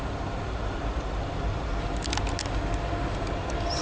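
Norfolk Southern EMD diesel locomotives pulling an intermodal train, a steady low rumble, with a few sharp clicks a little past halfway.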